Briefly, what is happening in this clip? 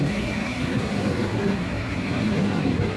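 Electric-locomotive-hauled InterCity passenger train passing at speed, its coaches' wheels clattering over the rails.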